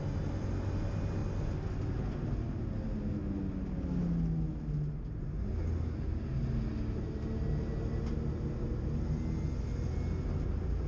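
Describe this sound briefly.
BMW E30 325i race car's straight-six engine heard from inside the cabin at racing speed.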